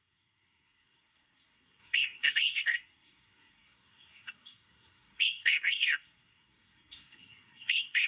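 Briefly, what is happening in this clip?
Red-whiskered bulbul singing.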